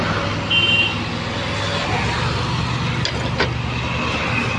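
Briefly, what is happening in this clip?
Diesel engine of a motor grader running steadily as it levels soil, with highway traffic passing.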